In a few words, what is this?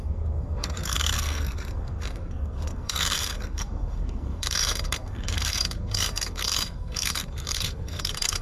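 metal scraping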